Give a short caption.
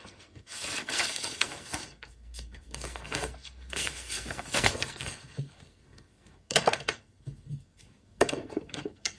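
Handling noises: irregular knocks and thunks mixed with crinkling and rustling, as objects are picked up, set down and moved about.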